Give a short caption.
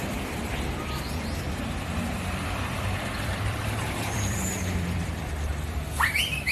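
Vintage city buses driving past in traffic, engines rumbling.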